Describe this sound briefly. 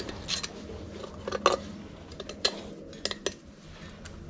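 Scattered metallic clinks and knocks of tools and metal parts being handled.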